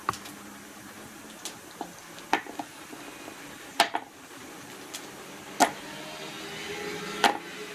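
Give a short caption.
Thick rubber-insulated grounding cables being handled, their metal ring terminals and terminal block clicking and clinking against each other and the surface at irregular moments, about nine sharp clicks in all.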